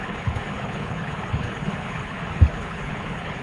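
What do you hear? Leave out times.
Steady low background rumble with a few dull thumps.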